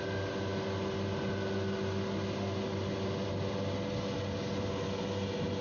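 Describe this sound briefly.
Farm tractor diesel engines running steadily under load while driving grass mowers.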